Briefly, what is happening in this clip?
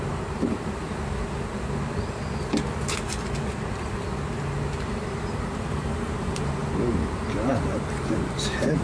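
Honeybees buzzing steadily around an opened hive box. A few sharp clicks of the metal hive tool against the wooden frames.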